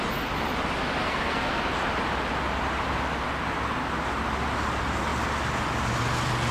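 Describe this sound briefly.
Large jet airliner on final approach, just past overhead: its engine noise fades as it moves away, the higher part dying first.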